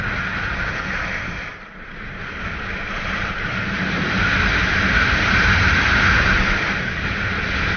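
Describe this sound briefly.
Telemark skis sliding and carving on groomed snow, a steady hiss mixed with wind rushing over the microphone.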